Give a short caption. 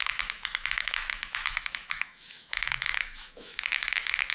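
Fast typing on a Womier SK65 aluminium, gasket-mounted mechanical keyboard with pre-lubed linear switches, PE, case and plate foam, and double-shot Cherry-profile keycaps.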